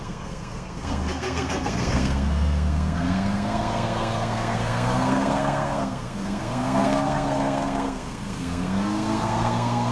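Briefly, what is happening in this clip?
A truck engine revving over and over, its pitch rising and falling in repeated swells, as if straining to pull free.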